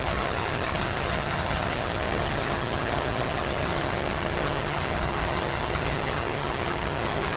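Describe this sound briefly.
Dacia Logan pickup's petrol four-cylinder engine idling steadily under an open bonnet, with a constant hiss over it.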